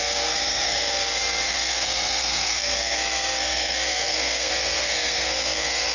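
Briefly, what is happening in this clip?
Electric dog grooming clippers running steadily as they shave a dog's coat, a constant hum with no breaks.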